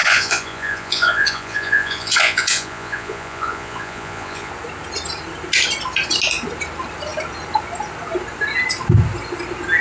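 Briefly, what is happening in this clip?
Paper rustling and crackling as a printed instruction manual and leaflets are handled and their pages flipped, in irregular short bursts.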